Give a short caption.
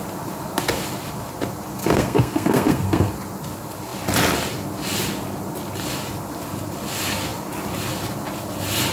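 Foam sponges soaked in laundry-liquid suds squeezed and wrung by hand in a plastic basin.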